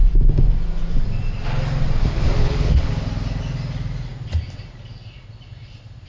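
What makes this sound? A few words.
vehicle engine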